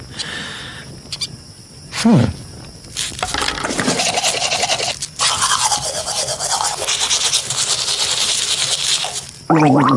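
Toothbrush scrubbing teeth, a fast steady run of scratchy brushing strokes that starts about three seconds in and lasts some six seconds. A short falling glide comes a little earlier. Near the end a pitched, voice-like gurgle starts, as in gargling.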